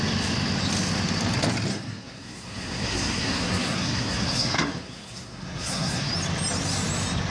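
Hand truck's wheels rolling over concrete under the load of a washing machine, a steady rough rumble that eases off twice, with a couple of knocks and a thin high squeak that comes and goes.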